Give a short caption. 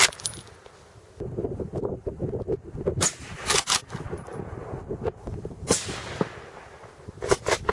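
A suppressor-fitted Blaser rifle being fired and handled. Several sharp reports and metallic clicks come in clusters, from the shots and the bolt being worked, with rustling of handling between them.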